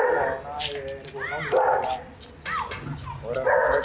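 A dog barking and yelping: loud barks at the start, about two seconds in and near the end, with short rising-and-falling yelps in between.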